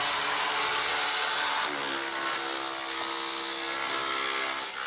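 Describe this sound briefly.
Metabo UHE 20 electric rotary hammer in chiselling mode, hammering old render off a masonry wall.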